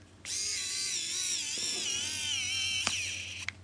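Wowstick cordless electric precision screwdriver whining as it drives a tiny screw into a plastic housing. It starts about half a second in and runs for about three seconds, its pitch wavering and sagging a little before it stops.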